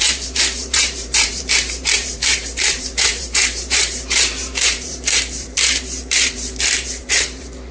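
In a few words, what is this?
pepper mill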